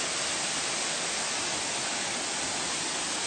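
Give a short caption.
Waterfall cascading down a rocky jungle slope: a steady rush of falling water.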